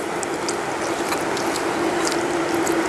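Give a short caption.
Eating by hand from a steel plate: fingers mixing rice, mouth sounds and occasional sharp clicks against the plate. A steady hum runs underneath.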